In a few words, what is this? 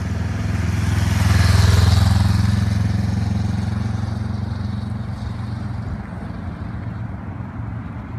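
motorcycle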